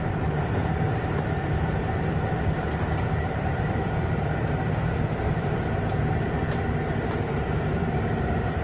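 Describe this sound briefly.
Volvo B7TL double-decker bus on the move, heard from inside the saloon: the six-cylinder diesel engine and driveline run steadily, a constant low drone with a few steady whining tones above it and the odd faint rattle.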